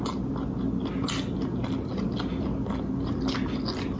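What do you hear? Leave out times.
Close-miked eating of a seafood boil with shrimp: wet chewing and lip smacking, with sharp clicks and a few louder snaps or crunches scattered through.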